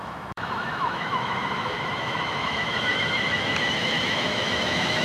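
London Midland Class 350 Desiro electric multiple unit starting to pull away. Starting about half a second in, its traction equipment gives a steady high whine of several tones that grows gradually louder, with a few short squeals at the start.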